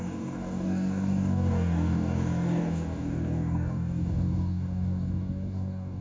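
Lexus IS300's 2JZ-GE inline-six running through a cat-back exhaust as it warms up after a cold start, its note swelling and rising slightly about one and a half seconds in.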